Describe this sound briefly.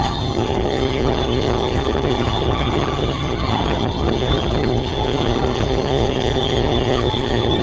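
Toyota 1UZ V8 engine in a Nissan S13 drift car, heard from inside the cabin while driving on track.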